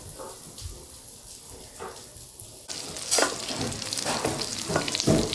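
Jeon sizzling as they fry in oil in a pan. The hiss is faint at first, turns louder and steadier about two and a half seconds in, and a few short utensil clatters sound over it.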